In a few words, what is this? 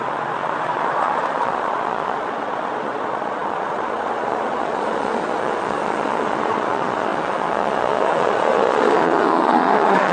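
vehicle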